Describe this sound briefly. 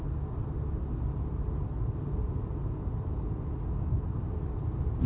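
Steady low road and engine rumble of a car driving, heard from inside the cabin.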